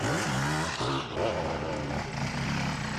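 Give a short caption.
Enduro motorcycle engine revving hard on a dirt forest track, its pitch rising and falling again and again as the throttle is worked.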